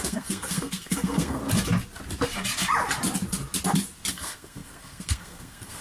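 A small dog pawing and scratching at a cardboard box: a run of quick scrapes and taps, with a short high whimper about halfway through.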